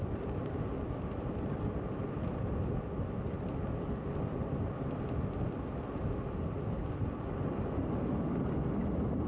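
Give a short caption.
Wind rumbling over the microphone of a moped rider on the move, a steady roar of road and wind noise.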